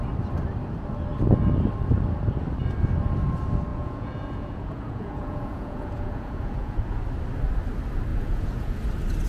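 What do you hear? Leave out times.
City street traffic at an intersection: a steady low rumble of cars running and passing, with passersby talking in the background.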